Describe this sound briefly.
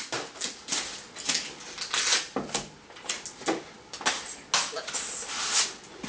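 Masking tape pulled off the roll and pressed across the top of a cardboard oatmeal canister: a run of short crackles and rips.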